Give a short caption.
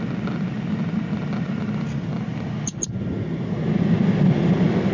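Steady cabin noise of a Boeing 767-300ER in flight: a low hum of engines and rushing air.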